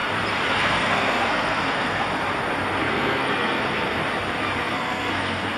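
Ocean waves washing on a shore: a steady, even rush of surf.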